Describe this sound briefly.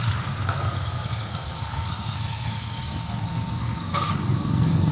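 Steady engine-like mechanical running noise.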